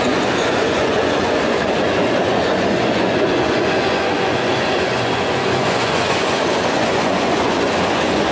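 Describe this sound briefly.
Freight train cars rolling past at close range.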